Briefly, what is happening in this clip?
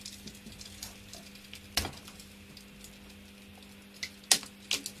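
A steady low electrical hum with sharp clicks over it.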